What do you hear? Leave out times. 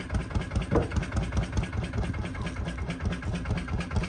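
Fishing boat's engine idling with a rapid, even pulsing.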